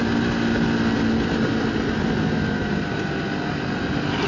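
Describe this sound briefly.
Vehicle engine under way.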